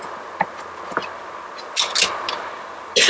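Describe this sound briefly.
Scattered clicks, crackles and short rasps of packing tape and thin cardboard being handled: tape cut from the roll and pieces pressed onto a folded cardboard form.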